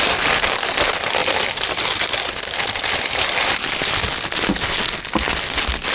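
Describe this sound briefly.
Clear plastic sandwich wrap crinkling and rustling as hands fold and press it tightly around a thick sandwich.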